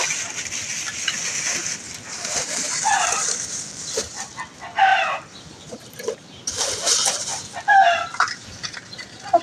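Chicken clucking: several short calls spaced a second or two apart, over the rustle and snap of dry twigs being handled as kindling.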